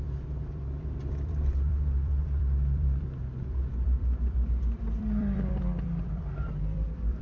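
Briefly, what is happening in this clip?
Car engine heard from inside the cabin of an Acura.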